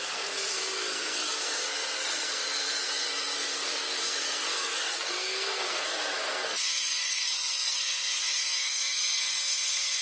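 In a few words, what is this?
chop saw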